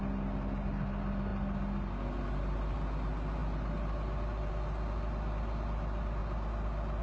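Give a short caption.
Crane truck's engine running steadily as it drives the hydraulic crane lifting a boat.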